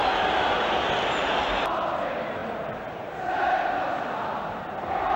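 Large football stadium crowd making a dense, continuous din of shouting and chanting. It drops suddenly about one and a half seconds in, then swells up again twice.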